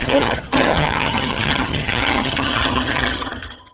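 Mountain bike riding down a dirt trail, heard through an action camera's microphone: a steady rush of wind and tyre noise with scattered rattles and clicks from the bike, louder just under a second in, then fading out near the end.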